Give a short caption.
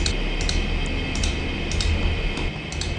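Irregular clicking from a computer mouse and keyboard being used at a desk, about ten sharp clicks over the stretch, over a faint steady hum.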